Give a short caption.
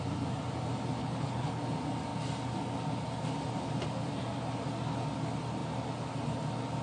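A steady low mechanical hum, like a motor or appliance running, with a couple of faint clicks.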